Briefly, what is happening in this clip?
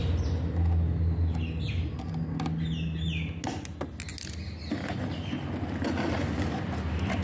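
Plastic toy blaster and cardboard box being handled as the blaster is pulled out of its packaging: scattered clicks and knocks of plastic on cardboard, over a steady low hum.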